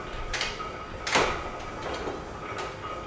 Sound from Factory
Zoom H4n +Rode NT4